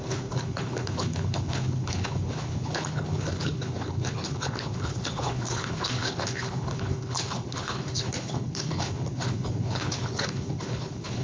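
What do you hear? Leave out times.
Crunchy chewing of mouthfuls of puffed rice (muri) mixed with grated coconut: many small crisp cracks run on without a break. A faint steady hum lies underneath.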